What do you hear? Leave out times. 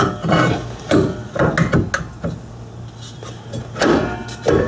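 A new Bosch brake rotor clunking and clinking against the wheel studs and rear hub as it is slipped on and seated.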